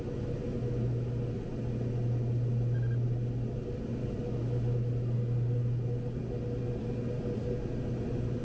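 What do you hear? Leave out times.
Fokker 50's turboprop engines and six-bladed propellers heard from the cockpit on final approach.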